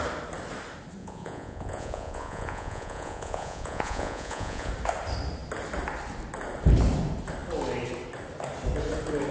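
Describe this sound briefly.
Table tennis ball clicking off the bats and the table in quick, uneven runs during rallies.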